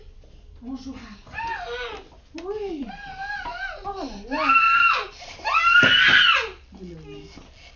Escalpade school is a place intended for children who have intellectual disability, learning disability and physical deficiency. This school do Bobath NDT re-education (Neuro Developpemental Treatment).
This recording is a lunch time. A child doesn't want to eat. With solicitude, professor invites him to come and eat.
Ottignies-Louvain-la-Neuve, Belgium, 24 March 2016, 12:10